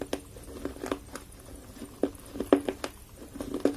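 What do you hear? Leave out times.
Fingertips and nails tapping on small unglazed clay diyas (earthen lamp bowls).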